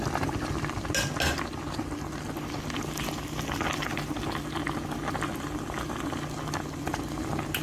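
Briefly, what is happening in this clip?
Chicken, onions and spices sizzling and bubbling in oil in a pot over medium heat.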